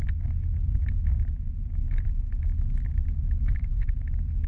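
Dog sled running fast over a groomed snow trail: a steady low rumble of wind and sled movement, with irregular crisp crunches and clicks of runners and dogs' paws on the packed snow.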